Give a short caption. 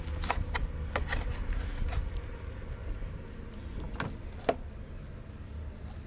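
A knife cutting a raw whole chicken into pieces on a plastic cutting board: irregular knocks, taps and scrapes of the blade on the board and through the joints, over a steady low rumble.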